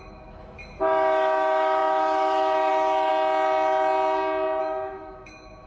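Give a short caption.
EMD GP40-2 diesel locomotive's multi-note air horn blowing a series of blasts, mostly long with one short, in the long-long-short-long pattern sounded for a grade crossing. A low locomotive and train rumble runs between the blasts.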